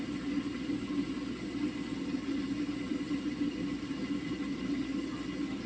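A steady low whir with a faint high tone above it, unchanging throughout, with no bubbling, sizzling or clatter heard.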